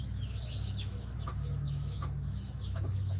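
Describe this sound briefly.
Small birds chirping.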